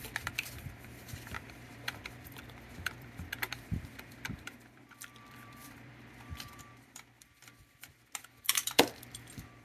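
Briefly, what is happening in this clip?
Scattered light metallic clicks and clinks as a nut driver and a steel pinball drop-target assembly are handled while the nuts holding its coil are taken off.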